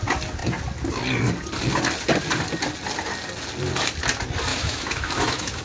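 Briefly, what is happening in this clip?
Domestic pigs, sows and piglets, grunting irregularly, with scattered short clicks and scuffs.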